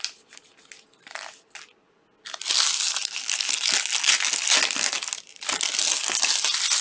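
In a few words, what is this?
card pack wrapper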